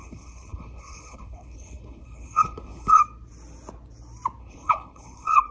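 A Yorkshire Terrier whining with a plush toy held in her mouth. She gives a series of five or six short, high-pitched whines, starting about two and a half seconds in, some bending up or down in pitch.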